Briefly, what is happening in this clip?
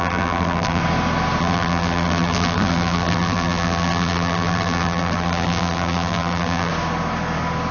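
LS XG3140 compact diesel tractor running steadily under load as it drags a log on log tongs, with a few brief clicks along the way.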